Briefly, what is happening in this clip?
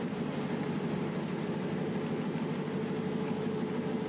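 2016 Aston Martin V8 Vantage GT's 4.7-litre V8 idling steadily from a cold start.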